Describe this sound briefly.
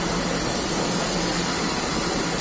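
Steady, even hiss that holds at one level throughout, with no rhythm or clear tone.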